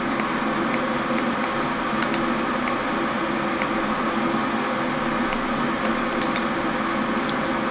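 Computer mouse buttons clicking about a dozen times at irregular intervals, some in quick pairs, over a faint steady hum.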